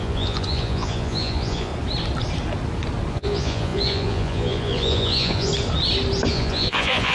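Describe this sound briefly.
Outdoor woodland ambience with small birds chirping now and then, and a scattering of sharp knocks and clinks of cups and containers being handled and set down on a camp table.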